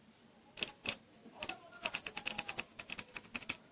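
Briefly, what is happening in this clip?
Metal cylinder rubbing and pressing aluminium foil tape down onto a plastic fishing lure.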